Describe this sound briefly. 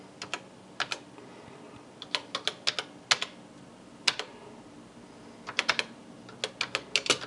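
Keystrokes on a Tandy Color Computer keyboard, typed in short irregular bursts of sharp clicks over a faint steady hum.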